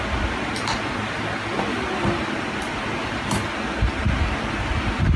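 Hands handling a cardboard lightstick box: a scattering of light knocks and clicks, two of them sharp, and a heavier low thump near the end, over a steady background hum.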